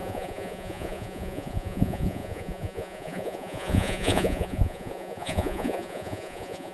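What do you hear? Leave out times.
River water rushing and slapping against the tubes of an inflatable pontoon boat as it is rowed downstream, with wind buffeting the microphone. A few sharp knocks, likely the oars working, stand out.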